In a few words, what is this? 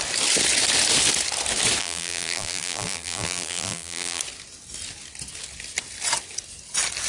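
trowel digging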